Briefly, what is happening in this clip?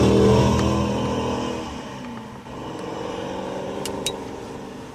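A motor vehicle engine passing by.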